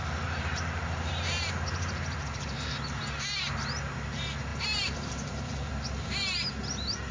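A bird calling: about four short calls, a second or more apart, over a faint steady low hum.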